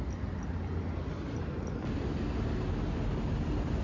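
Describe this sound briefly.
Steady low rumble of a motor vehicle on the move.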